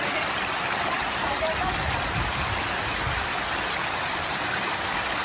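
Shallow rocky mountain stream running steadily over stones and pebbles, a continuous rush and babble of water. A low rumble joins it for a second or two, starting about one and a half seconds in.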